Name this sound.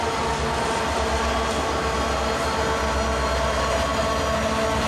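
freight train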